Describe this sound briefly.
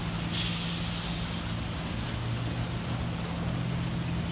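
Ryko SoftGloss MAXX rollover car wash gantry running: a steady hum under a constant hiss.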